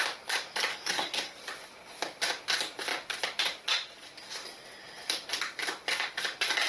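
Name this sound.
playing cards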